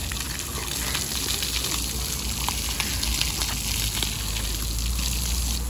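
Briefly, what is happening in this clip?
Splash pad ground jets spraying water that splatters on the wet pavement, a steady hiss.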